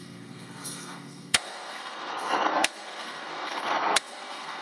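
Three 9mm pistol shots from a Glock 17, fired just over a second apart in an indoor shooting range; the first shot is the loudest.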